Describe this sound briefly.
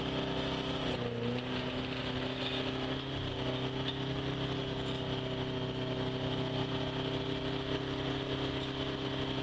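Engine of a crawler-mounted trenching machine running steadily while it digs.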